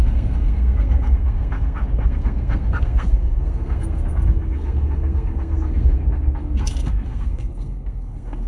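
A dog panting steadily inside the cabin of an off-road vehicle, over the low rumble of the vehicle driving on a rough dirt trail.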